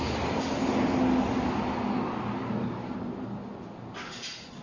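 A motor vehicle passing by: a rumbling engine and road noise that swells to a peak about one and a half seconds in, then fades away. A few short sharp clicks come near the end.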